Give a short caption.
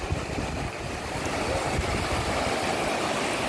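Small waves breaking and washing up a sandy beach in a steady rush of surf.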